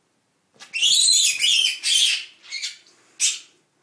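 A pet rabbit screaming in distress as a boa constrictor seizes and coils around it. A loud, high-pitched shriek begins about a second in and lasts a second and a half, then two shorter cries follow, the last near the end.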